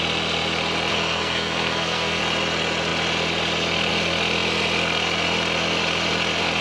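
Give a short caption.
Pocket bike's small engine running steadily under way.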